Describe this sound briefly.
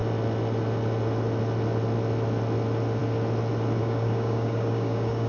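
Motor vehicle cruising at about 80 km/h: a steady whine from its running gear that creeps slightly higher in pitch as it speeds up, over a constant low hum and road noise.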